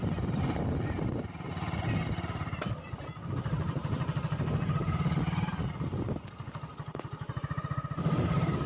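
Motorcycle engine running as the bike is ridden, its firing beat steady and strong. The engine note eases off for a stretch about two-thirds through, then picks up again near the end.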